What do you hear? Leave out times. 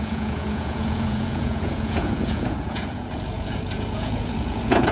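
Diesel engines of a JCB tracked excavator and waiting farm tractors running steadily as the excavator digs and loads soil into tractor trolleys, with scattered clunks and knocks.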